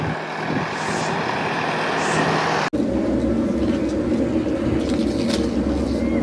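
Road traffic noise from a passing vehicle. About two and a half seconds in it cuts off abruptly and gives way to a steady low engine hum.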